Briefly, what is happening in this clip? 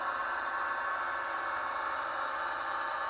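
Rapido HO-scale Amtrak F40PH model locomotives running past with their train: a steady mechanical whir with a thin high whine.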